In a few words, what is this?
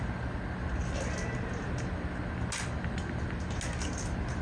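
cat food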